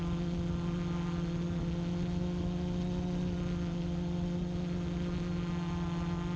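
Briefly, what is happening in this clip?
Quadcopter drone's electric motors and propellers humming steadily, heard close up from the drone's own camera.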